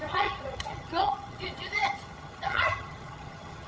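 Four short vocal calls about a second apart, each with a bending pitch. The second and fourth are the loudest.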